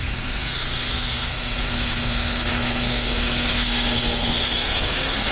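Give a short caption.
Brushless outrunner motor and propeller of an RC paraglider (Hirobo Paraplane Sport) whining steadily in flight, growing louder.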